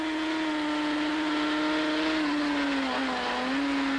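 Racing motorcycle engine heard from on board, held at high revs in one steady note. About two and a half seconds in the pitch sags a little as the throttle eases, then it steadies again.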